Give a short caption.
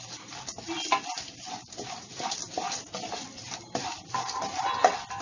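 A perforated steel skimmer scraping and clinking against a stainless steel kadai as roasted gram and peanuts are stirred and tossed in hot oil with curry leaves, dried chillies and garlic: a quick, uneven run of scrapes and clicks.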